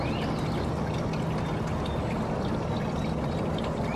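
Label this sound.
background noise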